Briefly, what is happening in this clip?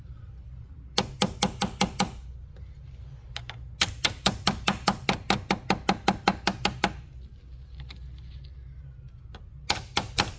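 Rapid light metal tapping on a battery terminal clamp, driving it down onto the battery post.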